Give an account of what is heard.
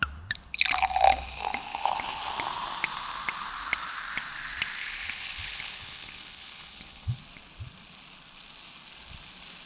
Sound effects > Objects / House appliances
Serving Champagne on Glass 3
Serving a full bottle of champagne in a glass. Can clearly make out the initial "gloob gloob" and afterwards the "fizz" of the bubbles.